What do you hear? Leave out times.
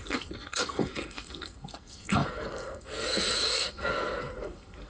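Close-miked mukbang eating sounds.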